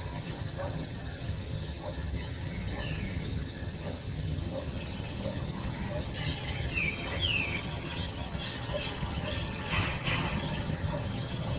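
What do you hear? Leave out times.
Steady, high-pitched chorus of insects.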